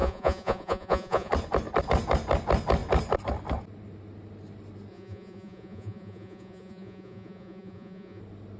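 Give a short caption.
Large kitchen knife chopping raw beef fillet on a wooden cutting board.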